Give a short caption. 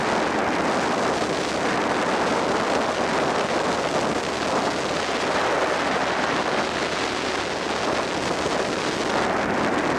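Wind rushing steadily over the microphone of a Suzuki SV650 motorcycle at riding speed.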